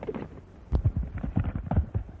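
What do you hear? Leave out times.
Horse hoofbeats, a fast, dense thudding of a galloping horse, over the steady hum of an old film soundtrack. The hoofbeats change abruptly several times.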